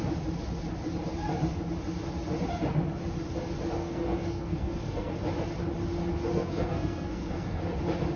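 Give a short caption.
Sotetsu 8000 series electric train with Hitachi IGBT inverter drive running along the line: a steady rumble of wheels on rail with a constant whine from the traction motors and inverter, and occasional faint knocks.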